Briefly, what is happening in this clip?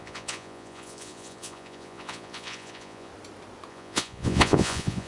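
Short sharp clicks of a 70-pound longbow being shot, the bowstring releasing and arrows striking the target.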